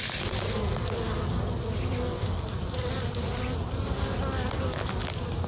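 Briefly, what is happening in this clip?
Honeybees buzzing around a hive entrance, a faint wavering hum that drifts in pitch as bees fly near.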